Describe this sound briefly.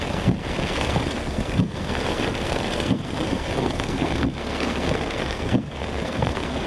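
Heavy rain beating on a car's windshield and roof, heard from inside the cabin, over the low steady hum of the car.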